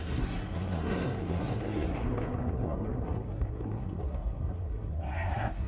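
An explosion: a sudden blast followed by a long, deep rumble, with a sharper crack about a second in. A man shouts near the end.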